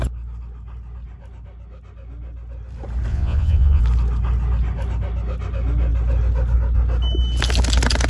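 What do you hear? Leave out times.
Dogs panting, mixed with water splashing as they wade in the lake.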